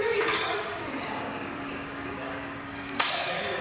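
Metal clinking of a cable machine's weight stack over gym background noise, with a sharp clank about three seconds in.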